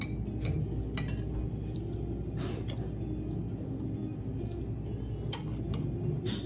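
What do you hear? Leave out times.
Cutlery clinking and tapping against dishes at a dining table.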